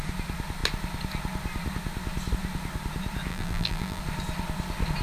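Wind buffeting the camera microphone: a steady low, fluttering rumble. A single sharp crack cuts through about a second in, and a fainter click comes near four seconds.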